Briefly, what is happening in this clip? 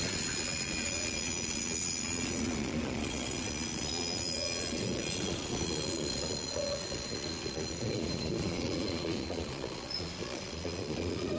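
Long string of empty freight flatcars rolling past, with a steady rumble of wheels on rail, intermittent wheel squeal and occasional clicks over the rail joints.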